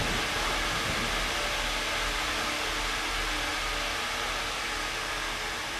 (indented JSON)
{
  "title": "Reading, UK - Gaswork Pipes Kennet Canalside",
  "date": "2017-04-04 15:43:00",
  "description": "I've walked past these pipes dozens of times and have enjoyed their singing, with the addition of the odd train and sounds from the birds and people on the canal itself. Sony M10 Rode VideoMicProX.",
  "latitude": "51.46",
  "longitude": "-0.95",
  "altitude": "39",
  "timezone": "Europe/London"
}